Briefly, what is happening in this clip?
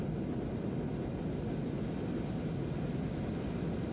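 Airliner cabin noise during descent: a steady low rumble of the engines and rushing air, unchanging throughout.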